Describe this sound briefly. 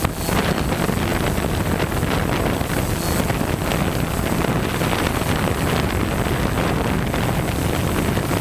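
DJI Phantom quadcopter's four electric motors and propellers buzzing steadily, picked up by the GoPro riding on the drone, with a low hum that grows stronger at times. Wind rushes over the microphone throughout.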